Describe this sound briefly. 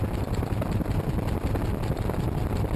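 Gyrocopter in flight heard through a GoPro mounted on its spinning rotor blade: a loud, fast-pulsing wind rush over a steady engine drone.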